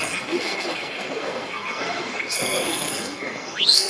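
Forest birds calling: thin, very high whistled notes, then a louder call that sweeps sharply upward about three and a half seconds in, over a steady high-pitched hum.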